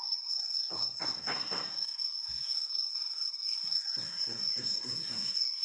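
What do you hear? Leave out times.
A cricket trilling steadily at a high pitch throughout.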